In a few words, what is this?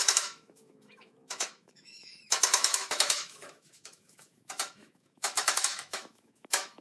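impact driver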